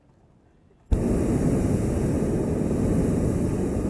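Hot-air balloon's propane burner firing overhead: a loud, steady rushing blast that starts abruptly about a second in and holds.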